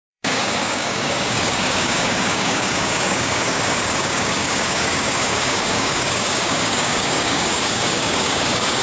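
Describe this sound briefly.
Small river waterfall pouring over rocks into a pool.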